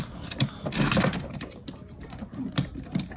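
Hard plastic toy parts clicking and knocking together as an action figure and its parts are fitted onto a plastic toy motorcycle by hand: a string of irregular sharp clicks.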